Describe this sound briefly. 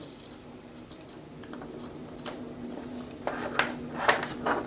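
Soldering iron tip scraping and clicking lightly against a small circuit board and its wire ends while solder joints are melted to free the wires: a few scattered clicks over a faint steady hum.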